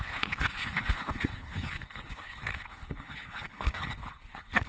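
Rubbing and knocking on a GoPro strapped to a moving dog: fur brushing across the camera housing, with irregular bumps and clicks as the loose mount shifts.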